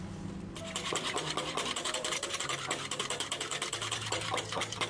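Wire whisk beating a raw egg in a ceramic bowl, its tines clicking rapidly and steadily against the bowl's sides, starting about a second in.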